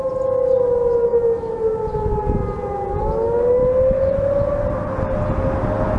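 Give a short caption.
Several outdoor warning sirens sounding together from a distance.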